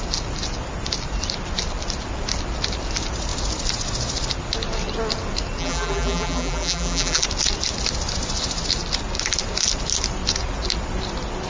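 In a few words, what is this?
hedgehog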